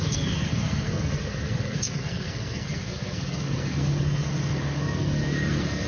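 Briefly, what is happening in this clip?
A steady low engine hum, like a motor vehicle running nearby.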